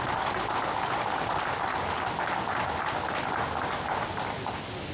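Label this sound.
applause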